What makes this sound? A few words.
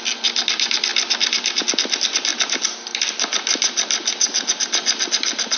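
ratchet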